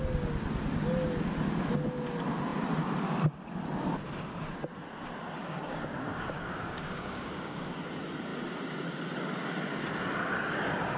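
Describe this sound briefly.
Steady rush of water pouring over a concrete canal spillway weir.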